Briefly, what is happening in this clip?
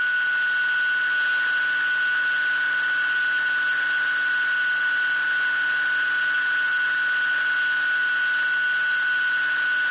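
FPV model aircraft's motor and propeller, recorded by the onboard camera, giving a loud, steady whine at a constant pitch in level cruise.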